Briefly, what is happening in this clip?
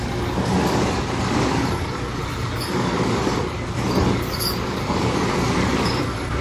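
Large truck engine running steadily, a continuous low hum, with street noise around it.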